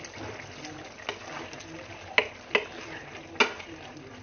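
Wooden spatula stirring a thick cauliflower curry in a pan on the stove, with four sharp taps of the spatula against the pan in the second half.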